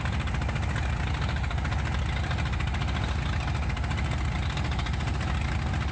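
Engine of a wooden motor boat running steadily while underway, a low, even drone under a wash of water noise.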